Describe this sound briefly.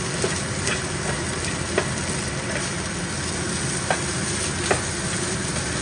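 Fried rice sizzling in a nonstick skillet, stirred and tossed with a spatula.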